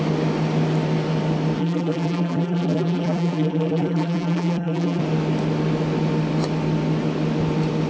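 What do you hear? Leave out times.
Steady mechanical drone of a running machine: a low hum with a few fainter higher tones over a hiss, unchanging throughout.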